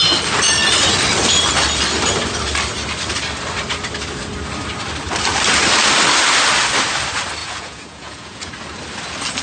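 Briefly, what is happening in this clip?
Industrial scrap-metal shredder running, grinding and clanking through mixed scrap metal.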